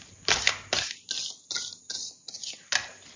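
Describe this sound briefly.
Tarot cards being handled and shuffled from the deck.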